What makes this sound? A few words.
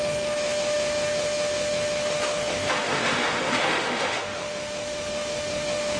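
wood grinder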